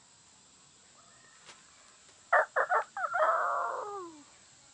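Rooster crowing once, about two and a half seconds in: a few short notes, then a long drawn-out note that falls away at the end.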